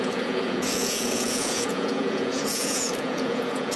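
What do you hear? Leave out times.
Fingers rubbing and scraping over an opened iPhone XS Max's battery and board while the phone shifts on the tabletop, in a string of short scrapes. A steady low hum runs underneath.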